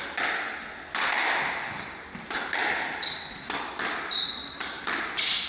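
Squash rally: the ball cracks off the rackets and the court walls about twice a second, each hit echoing in the enclosed court. Short high squeaks of court shoes on the wooden floor come between the hits.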